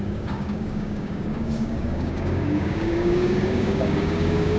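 Bus engine heard from inside the cab, running steadily under load, with a whine that rises in pitch from about halfway through as the bus picks up speed. A steady hiss of rain and wet-road tyre noise runs underneath.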